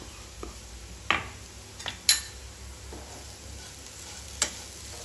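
A steel spoon stirring and scraping diced potatoes frying in a little oil in a nonstick pan, with the potatoes sizzling. Three sharp clicks of the spoon against the pan stand out, the loudest a little before the middle, over a steady low hum.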